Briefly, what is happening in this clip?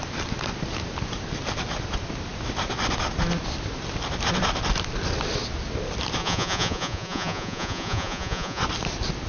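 Pencil sketching on spiral-bound notebook paper.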